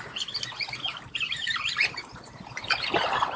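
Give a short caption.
Small sea waves lapping and splashing against the stone blocks of a jetty, in irregular surges.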